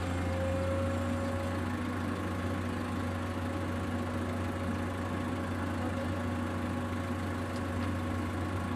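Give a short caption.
Komatsu PC210 crawler excavator's diesel engine and hydraulics working steadily, with a low hum and a whining note.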